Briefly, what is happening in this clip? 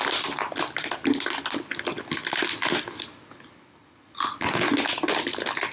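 Dense crinkling and crackling in two spells.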